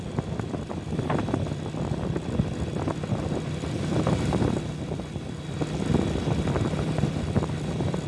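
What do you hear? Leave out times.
Honda Tiger motorcycle's single-cylinder four-stroke engine running while the bike is ridden.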